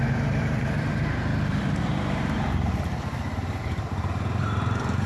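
Motorcycle engine idling steadily with a fast even pulse, dipping slightly in level about three seconds in.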